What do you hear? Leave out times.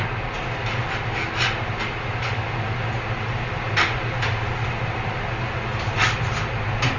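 Scattered light knocks and clatters from a tension-pole corner shelf, its metal pole and plastic trays bumping as it is carried in and set in place, over a steady low hum.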